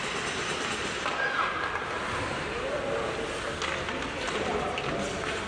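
Ice hockey game sounds: skate blades scraping the ice and several sharp clicks of sticks and puck, with spectators' voices in the background.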